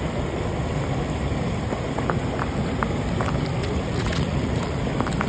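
Small stream of running water flowing steadily, with a few light ticks and plinks, several close together near the end.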